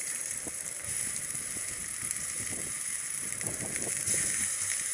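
Oil sizzling on a hot flat iron griddle (tawa) under rings of capsicum and tomato, a steady high hiss, with wind gusting on the microphone.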